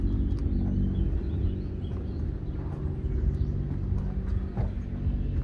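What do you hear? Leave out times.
Footsteps on a boat's deck over a steady low mechanical drone of a running engine, with faint bird chirps.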